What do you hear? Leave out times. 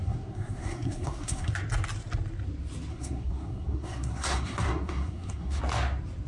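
Irregular knocks and clicks.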